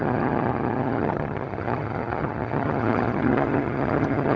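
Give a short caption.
A motor vehicle's engine running under way, its note rising and falling again and again.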